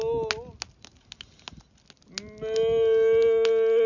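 Long, steady horn blasts at one held pitch. The first ends with a quick upward bend just under a second in. After a short pause with faint clicks, another blast swells in about two and a half seconds in and holds steady.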